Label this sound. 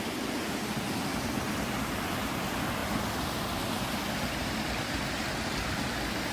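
stream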